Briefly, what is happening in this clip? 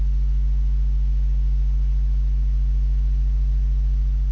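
Steady electrical mains hum, a low drone with its overtones, over a faint hiss: the background noise of the recording microphone, with nothing else to be heard.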